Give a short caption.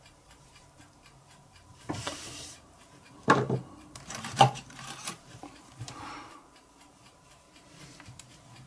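Small lighter parts and a metal forceps being handled on a work surface: a few short clicks and rubbing sounds.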